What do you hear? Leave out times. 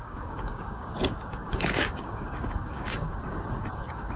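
Kitten biting and chewing a piece of cucumber.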